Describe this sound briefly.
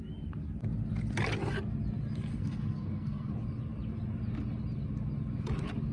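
Outdoor ambience.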